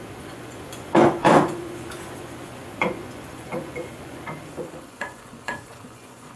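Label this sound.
spoon stirring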